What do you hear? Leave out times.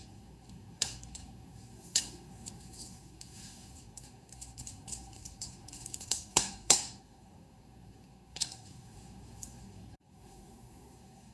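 Irregular sharp clicks and taps of a laptop being put back together: the motherboard fitted into its plastic and metal palmrest case and screwed down with a small screwdriver.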